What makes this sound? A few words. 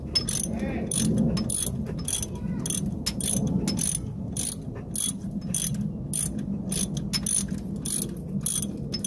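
ratchet wrench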